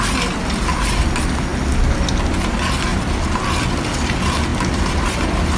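Metal spoon stirring and scraping around a stainless steel pot of milk curdled with lemon juice, its curds separating from the whey, with scattered light clicks over a steady low rumble.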